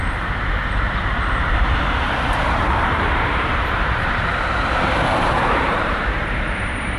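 Articulated tram rolling along its track: a steady noise of wheels on rails that swells about four and a half seconds in, mixed with passing road traffic.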